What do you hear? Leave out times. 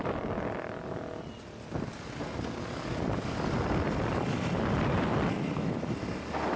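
Wind rushing over the microphone of a camera on a moving motorcycle, with the engine running underneath.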